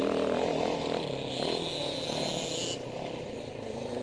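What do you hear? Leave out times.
Dirt bike engine heard from on board the riding bike, rising and falling with the throttle along a motocross track.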